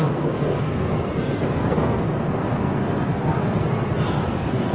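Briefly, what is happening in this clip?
Dense city motorbike traffic at an intersection: many scooters idling and passing in a steady rumble.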